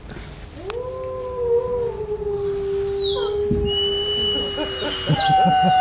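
White wolf howling: one long howl that rises at its start about half a second in, then holds a steady pitch. Near the end a second, higher howl joins in over it.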